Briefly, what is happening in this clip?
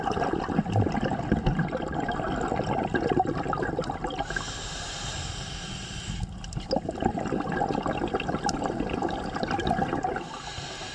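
Scuba diver breathing through a regulator underwater.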